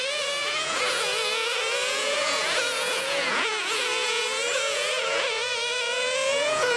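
Several 1/10-scale nitro RC touring cars racing, their small two-stroke glow engines whining at high pitch, several at once. Each engine's pitch rises and falls as the car accelerates and backs off.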